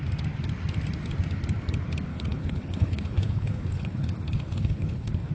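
Quad bike engine running with a deep, uneven rumble and rapid crackling clicks.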